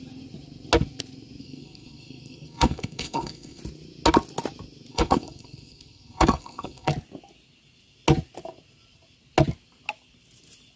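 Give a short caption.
Repeated chopping blows into wood.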